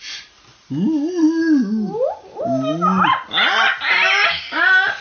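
A run of animal-like cries that slide up and down in pitch. They start about a second in, low and drawn out at first, then come higher and quicker toward the end.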